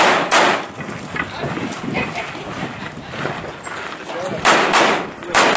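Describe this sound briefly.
Firearm shots from a competitor running a 3-gun stage. They come in quick pairs and short strings.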